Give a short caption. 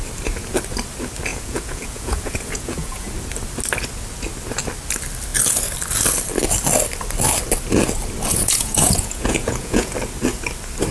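Close-miked chewing of crunchy Hot Cheetos.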